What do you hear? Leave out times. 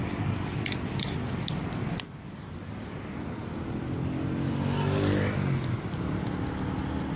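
Kawasaki Ninja 150RR's two-stroke single-cylinder engine running steadily at low revs.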